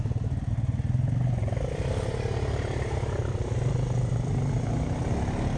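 ATV engine running steadily at low speed, heard close up from the rider's seat, its pitch sagging slightly about two seconds in.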